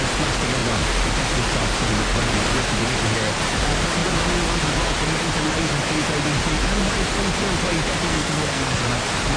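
Steady FM interstation hiss from an RTL-SDR receiver demodulating a Pioneer FM tuner's 10.7 MHz IF. The tuner is on a channel with no station carrier, and faint low tones show under the hiss.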